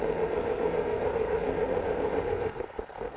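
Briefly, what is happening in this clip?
Tamiya RC truck's SMX sound unit playing a diesel truck engine through its small speaker.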